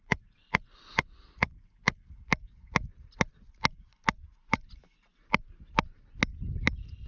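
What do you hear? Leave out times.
A wooden branch striking the top of a homemade galvanized-steel angle-iron rod holder, hammering it into the ground.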